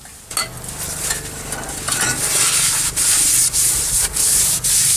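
A short hiss of aerosol brake cleaner about half a second in, then steady rubbing as a gloved hand works over the new brake rotor.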